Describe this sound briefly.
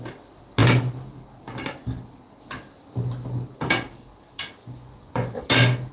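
Long thin wooden rolling pin (oklava) knocking and rolling on the table as dough is rolled out around it: about nine irregular wooden knocks.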